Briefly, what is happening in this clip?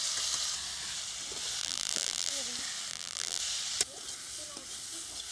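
Mrigal fish and radish slices frying and sizzling in oil in an aluminium kadai while a metal spatula stirs them, scraping and clinking against the pan a few times.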